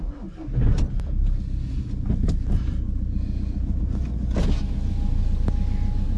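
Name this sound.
car engine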